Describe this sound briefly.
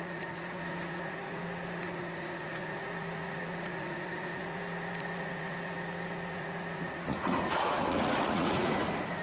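A CNG-powered CCC Amrep front-loader garbage truck running with its hydraulics.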